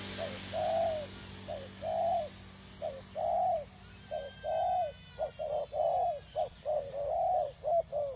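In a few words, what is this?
dove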